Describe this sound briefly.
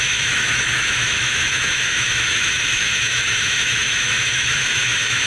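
Bajaj Pulsar 200 NS single-cylinder engine running steadily under a loud rush of wind over the microphone as the motorcycle rides at speed.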